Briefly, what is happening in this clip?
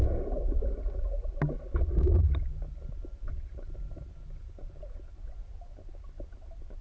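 Underwater rumble from water moving around a submerged camera, with many sharp clicks and knocks.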